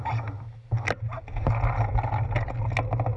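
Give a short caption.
Riding noise from a bicycle on wet pavement: wind rushing over a handlebar-mounted GoPro's microphone, with tyre and road rumble and frequent knocks from bumps.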